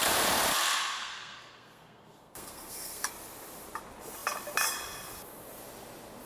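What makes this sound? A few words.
impact wrench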